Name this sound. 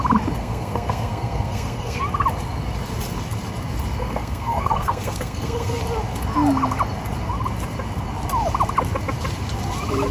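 turkey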